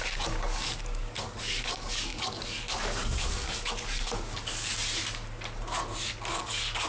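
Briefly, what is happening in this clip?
Scissors cutting through a paper sewing pattern along the centre-front fold line, a dense run of snips mixed with paper rustling.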